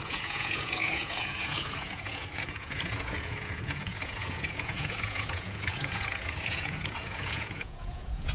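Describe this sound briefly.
Hand-cranked metal meat grinder turning and forcing meat through its plate: a steady wet squelching and crackling with many small metallic clicks.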